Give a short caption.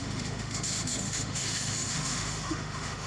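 Komatsu D31P bulldozer's diesel engine running under load as the dozer pushes crushed limestone rubble with its blade, with clattering and scraping from the tracks and rock.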